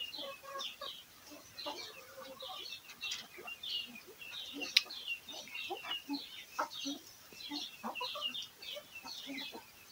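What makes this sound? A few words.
pheasant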